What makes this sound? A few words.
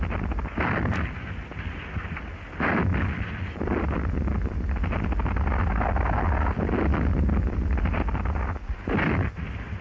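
gunfire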